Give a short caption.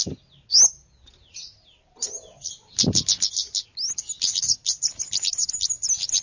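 Small flowerpeckers (kemade) singing: sharp, very high chip notes and fast, tightly packed trills in bursts with short pauses between them.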